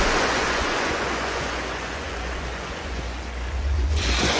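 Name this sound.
ocean waves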